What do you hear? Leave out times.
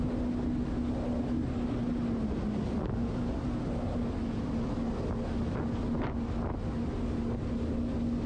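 Jet ski engine running at a steady cruising pitch.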